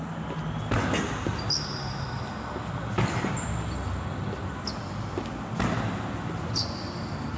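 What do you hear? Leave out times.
Fists thudding into a hanging Everlast heavy bag.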